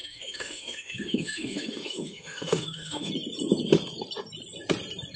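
Small goat bells tinkling faintly and irregularly as a herd of goats moves and grazes.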